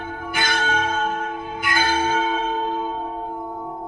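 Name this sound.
church bell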